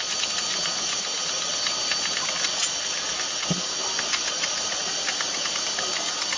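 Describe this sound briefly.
Electric arc welding on a steel square-tube grille: a steady crackling hiss from the arc, peppered with quick pops.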